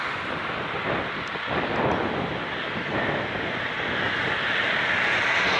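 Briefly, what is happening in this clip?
Wind rushing over the microphones and tyre noise from a bicycle rolling along a paved road.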